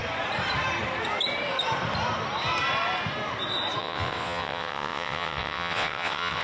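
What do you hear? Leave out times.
Volleyball rally in a large sports hall: a few sharp slaps of the ball being passed and hit over a steady din of many overlapping voices echoing around the hall.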